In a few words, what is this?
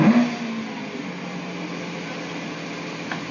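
car engine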